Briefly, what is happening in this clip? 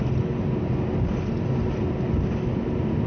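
Steady cabin rumble of a jet airliner taxiing after landing: the engines running at low power and the wheels rolling over the tarmac, with a faint steady tone through it.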